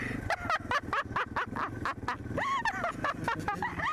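Dirt bike engine running slowly in low gear over rocks, with many irregular sharp clicks and clacks.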